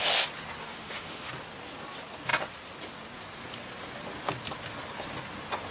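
Hands handling soft bread dough on a wooden tabletop: shaping dough balls and setting them down on a plate, with a few short brushing or rustling sounds and a couple of light taps over faint steady background hiss.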